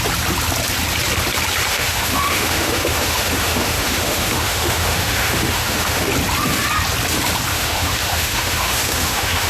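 A small waterfall's thin flow trickling and splashing over rock, a steady watery hiss. A brief knock sounds about six and a half seconds in.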